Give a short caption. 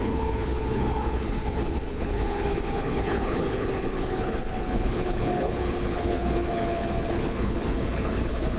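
Federal Q mechanical siren winding down: one long wail whose pitch falls slowly and evenly, heard from inside the fire engine's cab over the truck's steady engine rumble.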